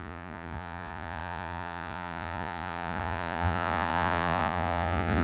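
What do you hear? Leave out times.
A car passing on the road.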